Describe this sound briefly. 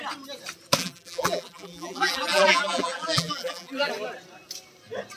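Volleyball rally.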